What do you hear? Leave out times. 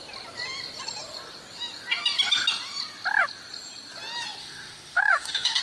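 Common moorhen calling: a run of short, sharp calls, some given singly and some in quick series.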